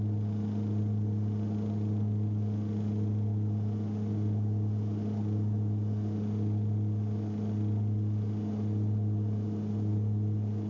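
The BAe Jetstream 31's Garrett TPE331 turboprops and propellers drone steadily at climb power, heard from inside the cabin. The drone throbs in a slow regular swell about once a second, the beat of the two propellers turning at slightly different speeds.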